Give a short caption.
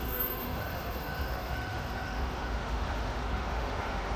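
JR Hokkaido 731/733 series electric local train at a station: a steady high whine over a low rumble.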